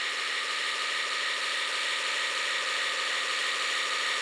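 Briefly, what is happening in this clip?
Radio-controlled tracked dump truck driving, its motor running with a steady whine that grows slightly louder as it comes closer.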